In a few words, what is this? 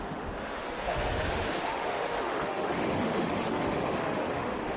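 ocean waves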